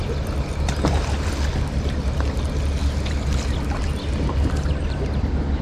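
Water lapping and sloshing against a boat hull, under a steady low wind rumble on the microphone, with a few faint clicks.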